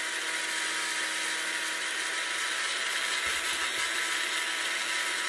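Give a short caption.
Farberware personal blender running at a steady whine, its blade grinding dry hot Cheetos into crumbs in the pressed-down cup.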